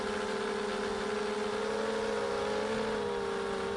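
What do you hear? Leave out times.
Mini X 260 quadcopter's brushless motors (DYS 1806 2300KV) spinning Gemfan 5030 props in flight: a loud, steady whine whose pitch rises and falls as the throttle changes, dipping briefly a few times.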